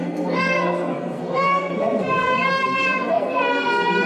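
A baby crying: a run of high-pitched wails, each about a second long, one after another.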